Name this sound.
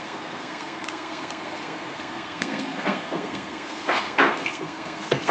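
background noise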